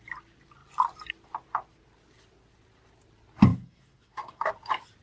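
Water being poured from a bottle into a bowl: scattered drips and glugs, with a sharp knock about three and a half seconds in, then a few more splashes.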